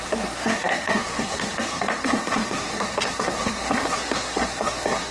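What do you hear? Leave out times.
Butcher's knife tapping and clicking against a cutting board while beef rib meat is cut into a net pattern.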